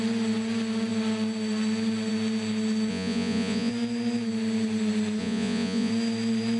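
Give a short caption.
A multirotor quadcopter's electric motors and propellers hum steadily, heard from the camera mounted on the craft, with a hiss above the hum.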